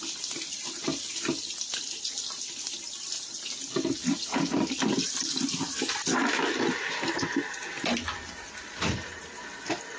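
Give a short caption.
Water pouring out of an opened main water line into a plastic bucket, a steady splashing run as the line drains under its remaining pressure.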